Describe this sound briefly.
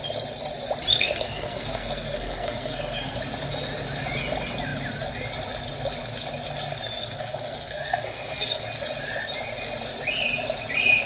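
Birds chirping over steadily running water.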